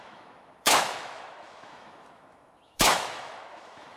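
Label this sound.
pistol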